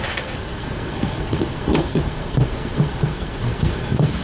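Handling noise from a handheld camera: irregular soft knocks and clicks, about a dozen, the loudest two coming about two and two and a half seconds in.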